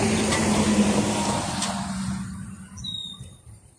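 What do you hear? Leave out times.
A motor vehicle passing close by on the highway.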